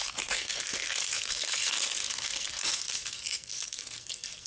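Stiff paper wrapping being peeled and torn off an L.O.L. Surprise Fashion Show ball, a dense irregular crinkling and crackling that thins out near the end. The paper is stubborn and clings to the ball.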